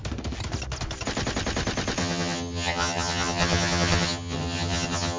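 Rapid automatic gunfire, many shots a second in long bursts with a couple of short breaks, of the kind dubbed over staged Nerf blaster battles.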